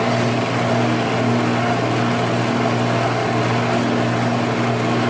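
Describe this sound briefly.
Electric noodle-cutting machine running with a steady motor hum as it cuts sheets of kalguksu dough into noodles.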